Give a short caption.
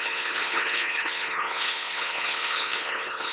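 Electric blow duster running in one long continuous blast: a steady rush of air with a faint motor whine, blowing dust out of a laptop's cooling fan and heatsink fins.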